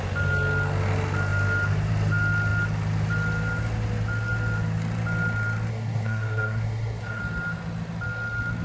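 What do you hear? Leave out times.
Loader engine running with a rotary sweeper brush attachment sweeping dusty ground.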